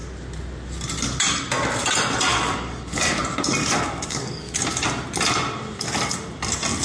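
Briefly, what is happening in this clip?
Hammering.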